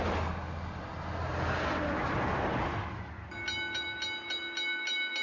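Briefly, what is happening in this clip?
Two road vehicles drive past one after the other, each sound swelling and fading.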